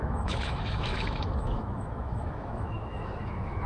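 Water splashing and trickling, with a cluster of short splashy crackles about half a second to one and a half seconds in, over a steady low rumble.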